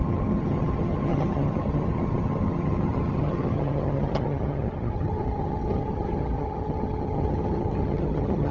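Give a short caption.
Racing kart engine running at high revs under the driver, with a dense low rumble throughout.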